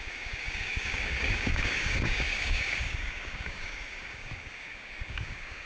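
Rushing white water and splashing as a kayak runs down a weir-like drop in a river rapid, loudest about one to two and a half seconds in, with low thumps of buffeting on the microphone.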